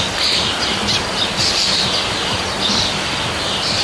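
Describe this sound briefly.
Birds chirping and singing across an open field: many short, high calls scattered throughout over a steady hiss.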